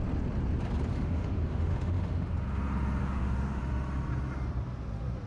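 Diesel pickup truck engine working hard against a pulling sled: a heavy low rumble that eases off toward the end.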